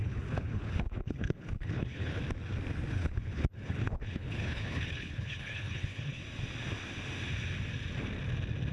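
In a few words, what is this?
wind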